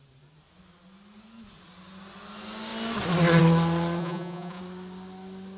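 Škoda Fabia R5 rally car's engine revving as it climbs toward and passes close by, loudest about three and a half seconds in, its note dropping sharply as it goes past. The sound cuts off suddenly near the end.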